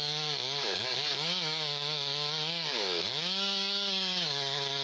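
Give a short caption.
Stihl two-stroke chainsaw cutting into the base of a teak trunk.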